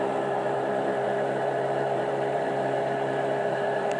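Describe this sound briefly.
Small boat's motor running at a constant speed, a steady hum.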